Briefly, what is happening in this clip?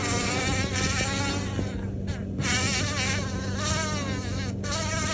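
A large metallic-green blowfly buzzing in broken bursts, its pitch wavering up and down, as it struggles in the grip of a small spider.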